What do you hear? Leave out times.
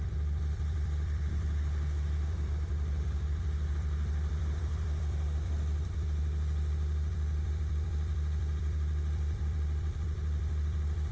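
Tipper truck's diesel engine running steadily while the raised bed tips out a load of earth.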